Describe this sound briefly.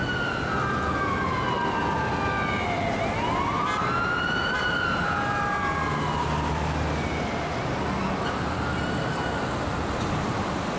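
Emergency vehicle siren wailing.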